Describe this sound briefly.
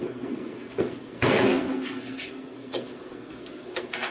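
Off-screen kitchen clatter.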